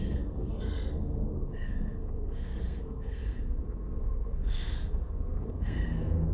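A woman's ragged, gasping breaths, about seven short breaths at an uneven pace, over a steady low rumble.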